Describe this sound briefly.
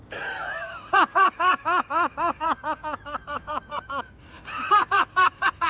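A man laughing loudly: a sharp intake of breath.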